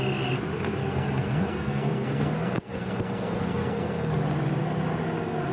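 Engines of racing jet skis (personal watercraft) running hard at speed, the pitch of several overlapping engines rising and falling as the riders throttle through the turns. The sound breaks off abruptly for a moment about two and a half seconds in.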